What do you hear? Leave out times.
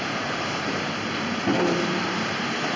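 Steady background noise of street traffic.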